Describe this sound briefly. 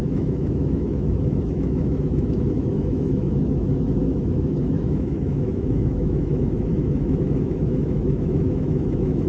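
Steady low rumble of an Airbus A320's jet engines and airflow, heard from inside the passenger cabin.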